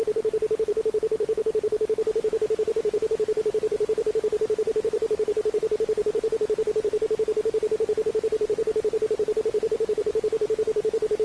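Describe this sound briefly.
Isochronic tone: a single pure tone at 432 Hz, pulsed on and off rapidly in an even beat, with no background sound behind it.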